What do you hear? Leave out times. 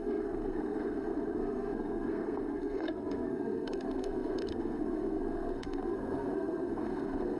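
Steady muffled rumble of a bicycle rolling over brick paving, as picked up by an SJ4000 action camera riding along with it. Scattered short clicks and knocks come from bumps in the paving.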